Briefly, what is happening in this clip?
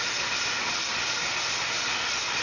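Rebuilt Ford 302 V8 running steadily and unmuffled on an engine stand.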